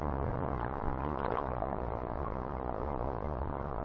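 Shallow river water swishing around a person wading, a steady wash with a few faint small splashes.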